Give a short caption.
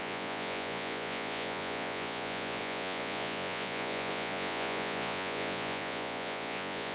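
Heavy rain falling steadily, splashing on a concrete rooftop and streaming off the edge of an awning overhead.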